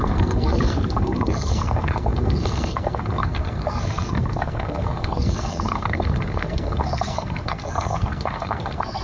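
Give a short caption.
Water from a small rock garden fountain pouring from stacked pots into a stone basin and spilling through a spout: a steady splashing trickle.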